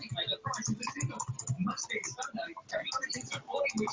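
Typing on a computer keyboard: a quick, irregular run of key clicks, with indistinct voices in the background.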